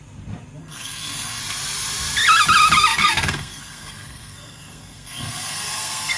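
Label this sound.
power drill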